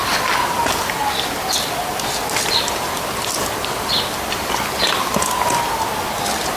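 A Greek tortoise's claws clicking and scraping faintly on a rough concrete path as it walks, in scattered single ticks.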